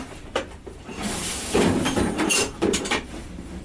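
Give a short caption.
Irregular knocks, clicks and clatter of objects being handled.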